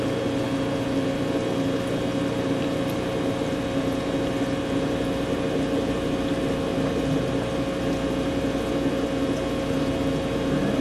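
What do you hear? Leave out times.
A steady, unchanging machine hum with a constant low drone, like a running appliance.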